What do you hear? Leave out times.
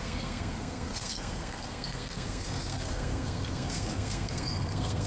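Outdoor background with birds and hens clucking, and a few sharp clicks in the first part.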